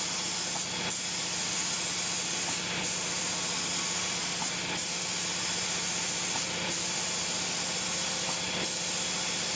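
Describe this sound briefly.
Automatic door-painting machine's spray gun hissing steadily.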